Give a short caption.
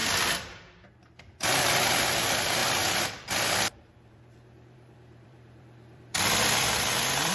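Heavy-duty pneumatic impact wrench hammering in repeated bursts as it tightens the nuts of a wheel puller to force a seized semi-trailer wheel off its hub. Several short blips come first.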